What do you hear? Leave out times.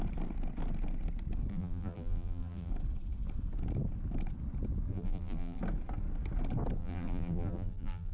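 Specialized Stumpjumper Evo mountain bike ridden over a dirt trail, picked up by a camera clamped to the handlebar: steady tyre and rolling noise with frequent knocks and rattles as the bike goes over bumps.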